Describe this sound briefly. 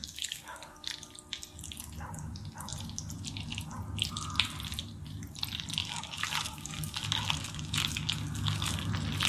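Fork twirling and lifting spaghetti coated in a creamy carbonara sauce: faint wet, sticky squelches with scattered small clicks of the fork on the plate.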